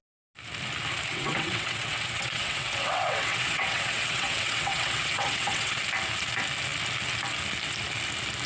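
Onion, garlic, ginger and freshly added tomato sizzling in hot oil in a frying pan, with a spatula scraping and clicking against the pan as they are stirred. The sound cuts out briefly just after the start and again just before the end.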